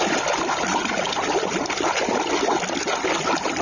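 Water sloshing and splashing as a hand swishes rapidly through a tub of water, rinsing a plastic toy animal. It starts abruptly and keeps up a steady churning splash.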